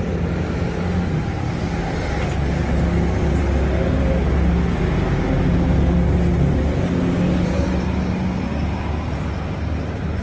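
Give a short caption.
Road traffic: a steady low engine rumble with a constant hum.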